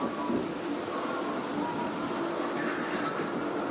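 Theme-park ride vehicle running through a tunnel: a steady rumbling noise with a few faint held tones over it.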